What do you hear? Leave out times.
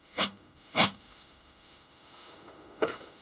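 Painting tools handled on a hard surface: about five sharp knocks and clicks.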